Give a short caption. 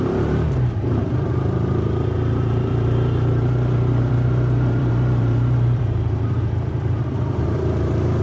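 Motorcycle engine running steadily as the bike rides along.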